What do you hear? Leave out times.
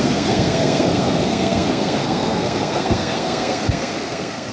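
Surf breaking and washing up the beach, a steady rush that swells and eases.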